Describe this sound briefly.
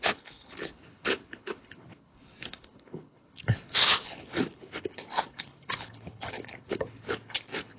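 Close-miked eating: a person chewing and biting crisp food, with irregular sharp crunches and several louder bites standing out.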